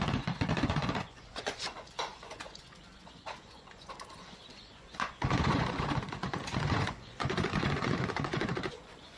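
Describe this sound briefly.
Hand-working noise from a wet cement mix: a plastic spatula scraping and clicking in a plastic bowl, and cement being packed into thin clear plastic molds. The sounds are irregular scrapes and clicks.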